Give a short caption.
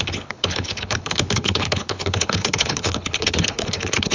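Fast typing on a computer keyboard: two long runs of rapid keystrokes with a lull of scattered clicks in between.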